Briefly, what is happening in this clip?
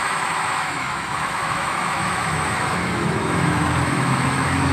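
Steady whirring of a small power drill spinning a valve against its seat in a motorcycle cylinder head, lapping the valve in.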